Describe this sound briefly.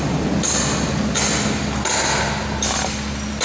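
Metal thurible being swung to incense the offerings.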